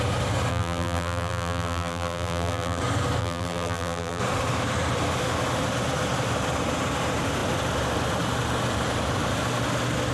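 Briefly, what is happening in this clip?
American Sanders Epoch hybrid floor buffer sanding a cupped hickory floor panel with a multi-head sanding plate and 40-grit abrasive.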